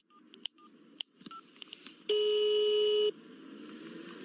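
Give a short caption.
A telephone number keyed in as a quick string of about ten button clicks, some with short beeps.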